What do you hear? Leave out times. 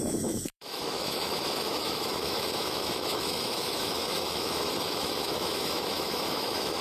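Open flame burning with a steady rushing roar while the brass burner of a kerosene pressure lantern is heated to burn it clean.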